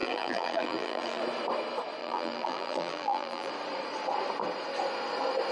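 London Underground Northern line train (1995 stock) running into the platform: a steady electric whine with several tones and irregular clicks and knocks.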